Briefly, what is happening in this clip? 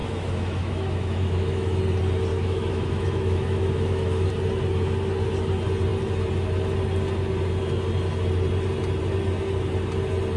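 Farm tractor pulling a planter through a field, heard from inside the cab.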